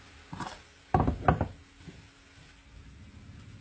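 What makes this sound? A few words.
frying food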